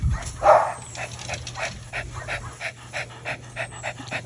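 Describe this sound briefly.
Puppies giving short yips and whimpers, over many small scattered clicks and rustles.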